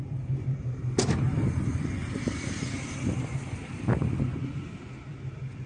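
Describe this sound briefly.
A 1986 Chevrolet Caprice Classic's engine idling steadily.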